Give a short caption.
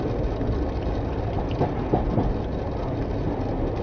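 Double-stack intermodal container freight train rolling through a grade crossing, a steady rumble with irregular clicks and knocks from the wheels on the rails, heard from inside a stopped car.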